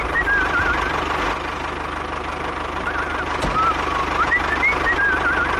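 Tractor engine running at idle with a steady low putter, with high warbling, chirping whistles over it that repeat as the same pattern about four seconds apart.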